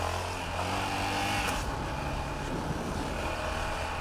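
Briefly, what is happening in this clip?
Yamaha XT660's single-cylinder four-stroke engine running as the bike rides along.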